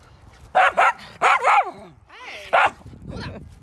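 Dog barking: about five sharp, high barks in quick succession, starting about a second in.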